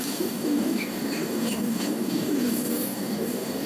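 Pigeons cooing, a low wavering coo repeated several times, with a few faint high chirps.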